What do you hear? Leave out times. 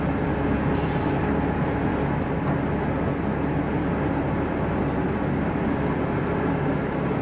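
A bus running, a steady mix of engine and road noise.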